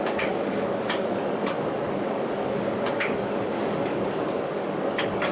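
Toronto streetcar running along its tracks, heard from inside the car: a steady running hum with irregular sharp clicks and rattles, some in quick pairs.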